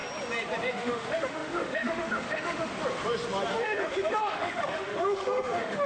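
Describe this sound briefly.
Several voices shouting and calling out over background chatter, with no clear words.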